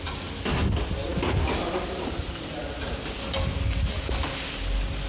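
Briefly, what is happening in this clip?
Barbecue chicken sizzling on a grill, with utensils scraping and a handful of sharp knocks as food is handled.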